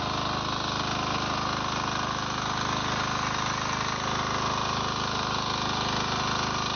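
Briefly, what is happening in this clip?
Power weeder's small engine running steadily under load as its tines work the soil to form beds.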